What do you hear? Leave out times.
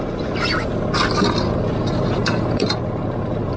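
A boat motor running steadily, its low rumble fading in after a brief dropout and slowly growing louder, with a few light knocks and clicks.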